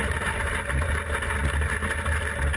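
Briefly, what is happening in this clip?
Iceboat underway: its runners rumbling steadily over rough lake ice, carried through the hull to the bow-mounted microphone, with heavy wind buffeting on the microphone.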